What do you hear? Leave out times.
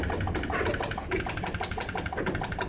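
Automatic through-hole component insertion machine running, a steady fast mechanical clatter.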